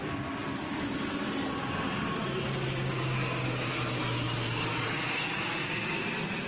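An aircraft flying overhead: a loud, steady rushing noise that builds to a peak in the middle and eases off toward the end, with a low hum for a few seconds at its height.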